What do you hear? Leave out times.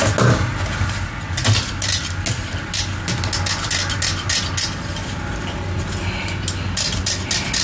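Tin snips cutting galvanized wire mesh (hardware cloth), each wire snipping through with a sharp click.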